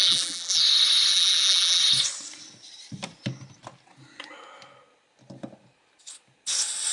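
Butane hissing as a refill can is pressed onto a Zaima lighter's filler valve, in two stretches of about one and two seconds, followed by a few light handling clicks. About six and a half seconds in, the filler valve is pressed open with a tool and air hisses out of the lighter's tank as it is bled.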